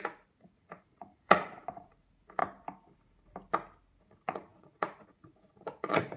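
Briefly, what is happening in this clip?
Hand screwdriver undoing the screws that hold a miter saw to a wooden bench top: irregular clicks and knocks of metal on wood and plastic.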